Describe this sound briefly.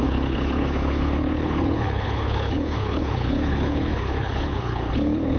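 KTM 350 single-cylinder four-stroke enduro motorcycle engine running under the rider.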